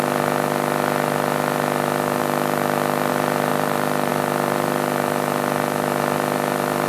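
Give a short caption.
Steady electrical buzz, like mains hum on a poor-quality soundtrack, holding one pitch and level throughout.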